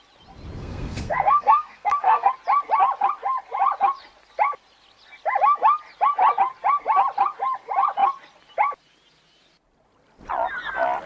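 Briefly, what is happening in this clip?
Plains zebras barking.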